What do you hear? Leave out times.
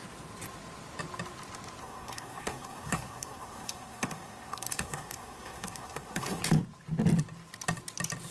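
Leather camera hand strap and its metal fittings being handled and threaded: scattered small clicks and rustles.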